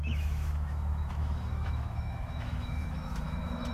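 Jeep Wrangler JL's engine idling with a steady, even low rumble, with a few faint light ticks over it.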